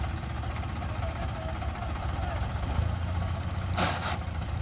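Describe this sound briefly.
Tractor diesel engine running steadily.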